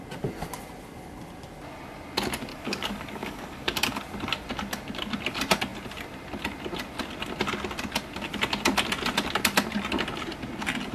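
Typing on a computer keyboard: keys clicking in quick runs, starting about two seconds in and thinning out near the end.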